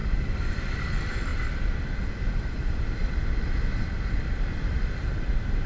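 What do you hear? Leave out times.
Wind rumbling on an action-camera microphone on a moving motorcycle, with the Honda CB150R's single-cylinder engine running steadily underneath.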